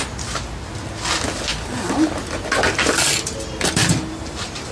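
Plastic cups and painting supplies being handled on a table: scattered light clinks and knocks, with one sharp knock about four seconds in.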